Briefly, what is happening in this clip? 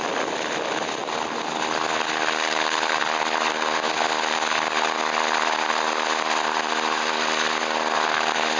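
Twin PT6A turboprop engines of a Beechcraft King Air C90GTi running on the ground, a steady turbine whine with propeller hum.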